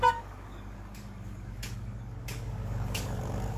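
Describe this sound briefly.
Heavy diesel earthmoving machinery running steadily, with two short horn toots in quick succession late on.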